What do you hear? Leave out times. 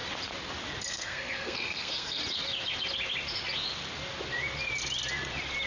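Small songbirds singing over a steady background hiss.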